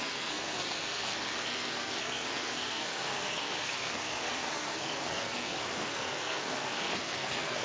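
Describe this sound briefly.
Poultry slaughter line machinery running.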